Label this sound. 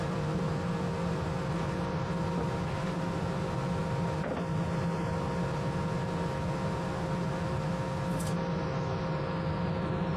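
table saw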